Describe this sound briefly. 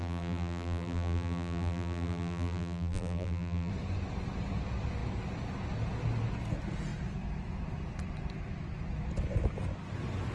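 Steady low rumble of a car heard from inside its cabin, with a few small knocks.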